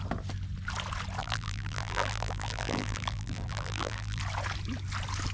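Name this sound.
water splashing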